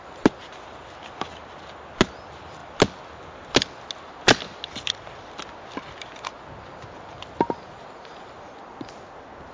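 Hatchet chopping and splitting a length of wood on a wooden chopping stump: five loud, sharp knocks less than a second apart in the first half, then lighter taps and a quick double knock later on.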